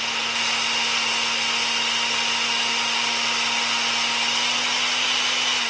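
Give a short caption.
Oster countertop blender motor spinning up, running steadily while grinding dried greens into powder.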